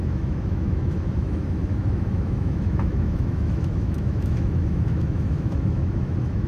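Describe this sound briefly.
Steady low rumble of engine and airflow noise inside the cabin of a Boeing 787-9 airliner.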